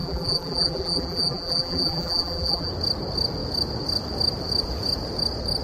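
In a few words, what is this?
cricket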